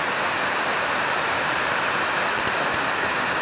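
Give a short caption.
Waterfall with several streams plunging into a pool: a steady, unchanging rush of falling and splashing water.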